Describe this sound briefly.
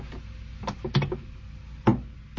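Adjustable wrench clinking and knocking on a marine battery's terminal nuts and bolts as the cables are undone: irregular metallic clicks and taps with a few louder knocks.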